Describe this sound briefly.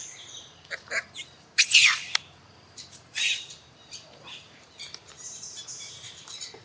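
Macaques squealing.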